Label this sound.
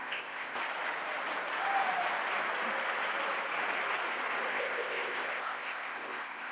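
audience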